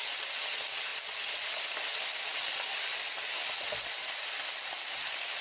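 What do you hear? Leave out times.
Pork pieces sizzling steadily on a round tabletop Korean barbecue grill plate, an even hiss with a few faint crackles.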